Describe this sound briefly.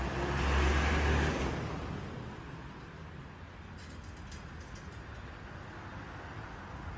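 A motor vehicle passing by.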